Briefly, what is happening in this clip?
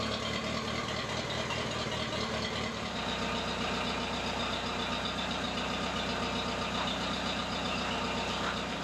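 Case 430 tractor engine running steadily in deep cold.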